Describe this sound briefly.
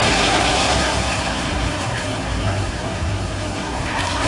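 Fresh coconut water poured slowly into hot caramelised sugar in a wok, the caramel hissing and boiling up violently.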